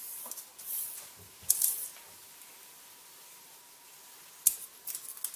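Hands handling a soft ball of rice-flour and grated-yam dough: faint rubbing and dabbing, with two sharper taps against the countertop, one about one and a half seconds in and one about four and a half seconds in.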